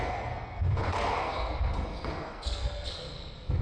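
Squash rally: the ball cracks off rackets and the court walls several times, and shoes squeak on the wooden court floor.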